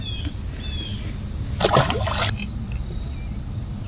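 A caught crappie dropped into water with a short splash about two seconds in, over faint high bird chirps.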